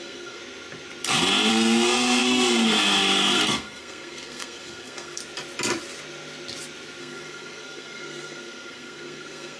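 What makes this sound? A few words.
desoldering pump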